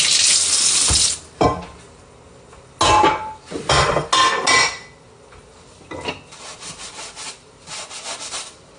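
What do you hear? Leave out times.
Kitchen sink faucet running while dishes and a pan are washed under it, with knocks and clinks of crockery and metal.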